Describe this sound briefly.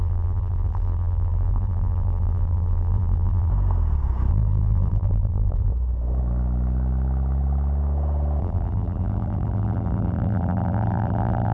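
Vauxhall Corsa VXR's 1.6 turbo four-cylinder heard close to the tailpipe through a 3-inch Cobra decat, non-resonated exhaust while driving.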